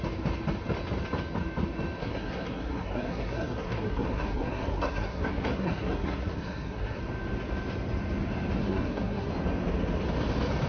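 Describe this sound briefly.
Freight train cars rolling steadily past: a string of tank cars, a covered hopper and autorack cars, their wheels clattering over the rails with a continuous low rumble.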